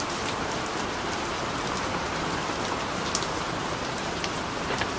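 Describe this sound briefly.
Steady hiss of light rain.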